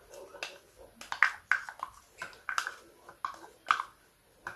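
Spatula scraping and tapping condensed milk out of a plastic measuring cup into a glass bowl: a dozen or so short, irregular scrapes and clicks.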